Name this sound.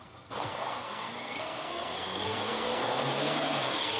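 drone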